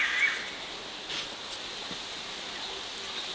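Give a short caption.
Outdoor rural ambience.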